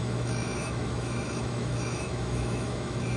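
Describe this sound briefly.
Surface grinder running, its abrasive wheel grinding the steel front ring of a Mauser receiver as the action is turned by hand against it: a steady motor hum under continuous grinding noise.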